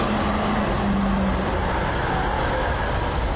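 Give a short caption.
Steady running rumble of a moving electric transit vehicle.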